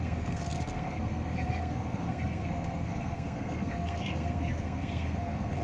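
A flock of young broiler chickens peeping: scattered short, high chirps over a steady hum.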